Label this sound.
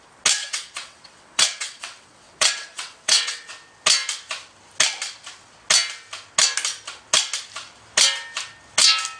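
BB gun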